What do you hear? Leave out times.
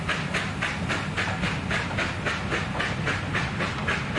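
Steam-hauled train of coaches passing and drawing away, with a fast, even beat that keeps up steadily.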